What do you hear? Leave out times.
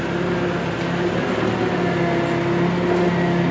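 Forklift engine running steadily.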